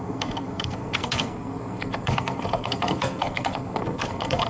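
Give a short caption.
Typing on a computer keyboard.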